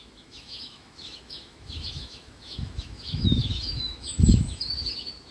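Small birds chirping in quick repeated notes, with a longer warbling trill about three and a half to four and a half seconds in. A few low thumps sound over them, the loudest about four seconds in.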